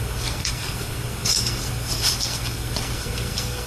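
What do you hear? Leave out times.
Light rustles and small clicks of a strip of patterned cardstock being folded and handled by hand, over a steady low hum.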